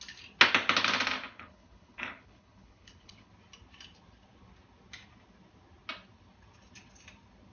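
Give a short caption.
Metal parts of a KWC Colt 1911 airsoft pistol clicking and clinking as it is taken apart by hand.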